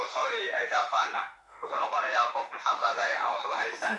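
A person talking continuously, with a brief pause about one and a half seconds in.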